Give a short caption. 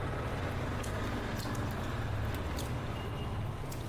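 Close-up eating sounds: a person chewing and sucking on prawns eaten by hand.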